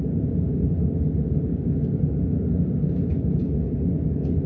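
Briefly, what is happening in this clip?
Steady low rumble inside a commuter train carriage.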